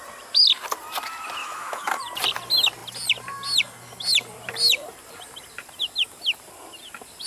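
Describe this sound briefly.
A box of week-old chicks peeping.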